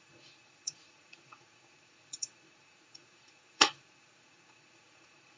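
Computer mouse clicking: about eight short, sharp clicks spread over a few seconds, including a quick double click near the middle and a louder, fuller click a little over three and a half seconds in, against a quiet room.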